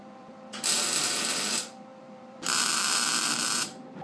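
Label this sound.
welder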